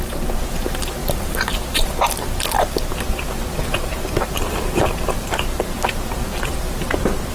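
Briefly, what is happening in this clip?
Close-miked chewing and mouth sounds of a person eating cream cheese-filled mochi rice cakes, with many small irregular clicks throughout.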